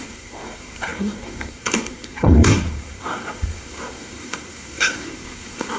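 Maine Coon cat giving short meows, one about a second in and a clearer one about five seconds in. A loud thump comes about two and a half seconds in.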